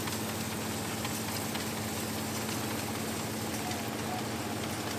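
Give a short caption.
Massey-Harris No. 21 self-propelled combine running steadily as it cuts and threshes a standing crop, its engine and threshing machinery making an even mechanical noise with a low hum.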